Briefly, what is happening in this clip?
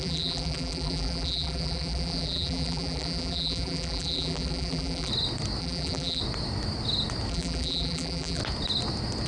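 Crickets chirping steadily.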